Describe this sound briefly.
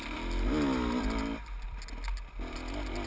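Dirt bike engine revving hard, its pitch climbing and falling again and again as the rider works the throttle and gears, with brief lulls where the throttle is shut.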